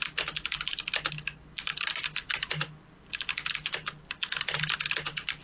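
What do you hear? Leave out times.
YC96 mechanical keyboard with Kailh BOX Jade switches, an extremely clicky switch, typed on in fast runs of sharp clicks broken by short pauses. The keyboard sits on a deskmat.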